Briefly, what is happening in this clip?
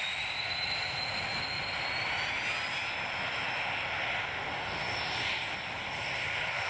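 Twin turbofan engines of a taxiing Hawker 800-series business jet, a steady jet roar with a turbine whine.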